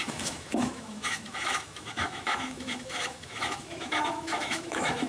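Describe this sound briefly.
Marker pen scratching on paper in many short, faint strokes as words are handwritten.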